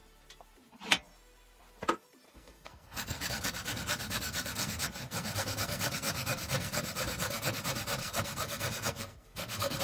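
Three sharp knocks, then a hand hacksaw cutting metal held in a bench vise, with rapid, regular rasping strokes starting about three seconds in. The sawing stops briefly near the end and starts again.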